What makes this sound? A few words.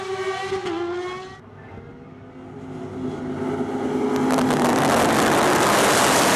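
race car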